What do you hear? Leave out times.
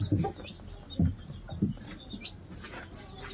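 Young goat kids bleating in short, scattered calls, with dull thumps and shuffling among them.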